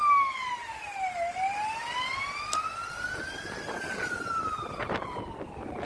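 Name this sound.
siren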